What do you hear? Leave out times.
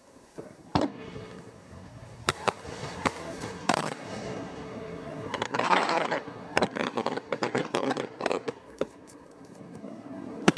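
Aerial firework shells bursting in rapid volleys: clusters of sharp bangs.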